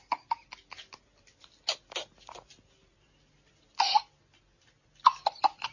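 A child's stifled giggles: short, breathy catches and snorts coming in quick clusters, with a stronger breathy burst about three and a half seconds in.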